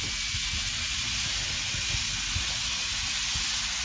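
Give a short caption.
N scale model trains running on plastic roadbed track: a steady hissing whir from the small motors and rolling wheels.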